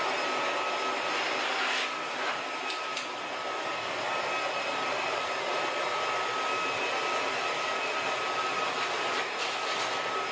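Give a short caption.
Battery-powered toy train motors running steadily, a high electric whine over a rattly hiss, with a few faint clicks.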